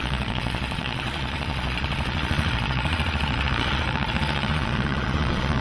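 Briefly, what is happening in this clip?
A small engine running steadily with a rapid pulsing beat. It starts abruptly and keeps an even level throughout.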